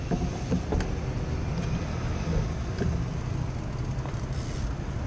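Steady low rumble of distant road traffic, with a few faint clicks.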